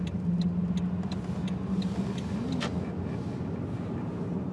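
Car driving along a country road, heard from inside the cabin: a steady engine and tyre hum, with a few light clicks, the clearest about two and a half seconds in.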